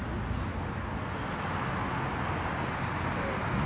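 Steady rumble of traffic and car engines, an even noise with no distinct events.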